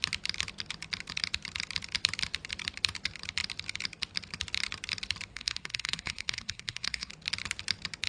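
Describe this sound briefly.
Continuous fast typing on a Qwertykeys QK80 custom mechanical keyboard, FR4 plate with no foam, Akko CS Wine White tactile switches and PBT cherry-profile keycaps: a dense, even stream of keystrokes. In this foamless build some resonant, metallic ping comes from the case.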